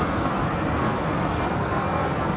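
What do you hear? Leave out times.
Boeing 737's twin jet engines at takeoff thrust during the takeoff roll and rotation: a loud, steady rumble and hiss.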